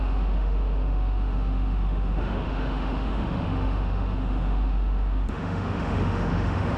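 Fishing boat's engine running steadily under way, a low drone under the rush of the churning wake. The sound changes abruptly about five seconds in.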